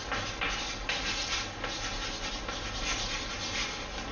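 Chalk writing on a chalkboard: faint, irregular scratching and tapping strokes as a word is written out.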